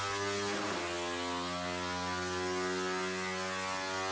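Honda RS150's 150 cc single-cylinder four-stroke engine running at full throttle on a chassis dyno, a loud, steady high-revving drone through the exhaust. There is a brief rough wobble about a second in.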